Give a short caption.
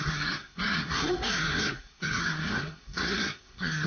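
Irish setter puppy growling in a string of short growls, one after another, while tugging on a rope toy.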